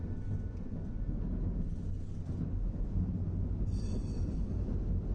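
Tram running on its rails, heard from inside the car as a steady low rumble, with a brief high squeal of the wheels about three and a half seconds in.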